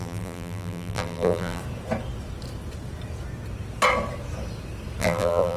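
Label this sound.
ladder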